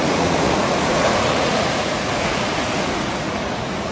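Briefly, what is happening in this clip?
Sea surf breaking and washing up a sandy beach.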